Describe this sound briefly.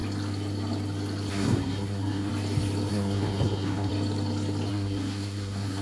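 Beko WTK104121W front-loading washing machine taking in water for the rinse: water running into the drum over a steady low hum.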